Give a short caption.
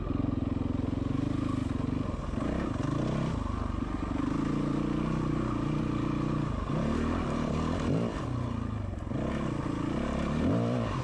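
Yamaha WR450F's single-cylinder four-stroke engine running as the enduro bike is ridden over rocky trail, the revs rising and falling with the throttle.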